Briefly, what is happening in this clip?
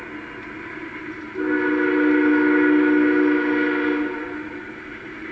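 Union Pacific diesel locomotive's five-chime air horn (Nathan K5HL) sounding a chord in blasts.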